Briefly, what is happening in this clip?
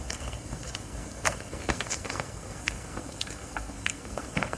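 Crispy fried seaweed snack crunching and crackling as it is chewed and handled, with its plastic snack bag rustling.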